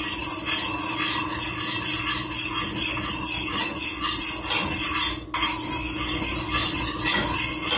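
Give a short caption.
A spoon stirring and scraping food around in a frying pan, with clinks of utensil on pan.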